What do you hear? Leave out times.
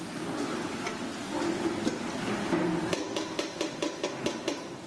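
Kitchen work over a steady hiss: scattered clicks of utensils.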